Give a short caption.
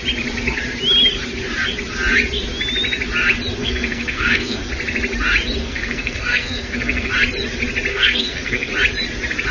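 Chinese hwamei nestlings calling.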